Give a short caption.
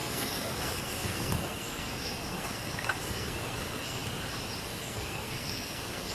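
A steady, high-pitched chorus of calling insects in the woods.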